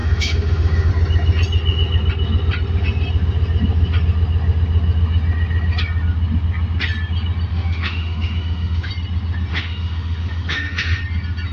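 Pakistan Railways ZCU-30 diesel-electric locomotive pulling away with a passenger train: a steady low engine drone that slowly fades. Sharp metallic clicks and clanks from the wheels and running gear come more often near the end.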